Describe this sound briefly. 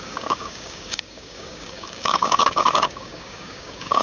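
Stuart Turner S50 single-cylinder horizontal model steam engine being started on steam: short, irregular puffs and clicks while the flywheel is turned by hand.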